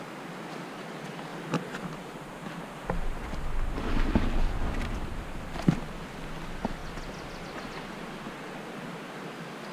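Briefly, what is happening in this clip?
Steady rushing of a mountain stream, with a few footstep clicks on the trail.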